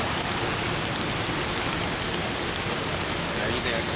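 Steady rain falling, with scattered drops striking umbrellas held close overhead.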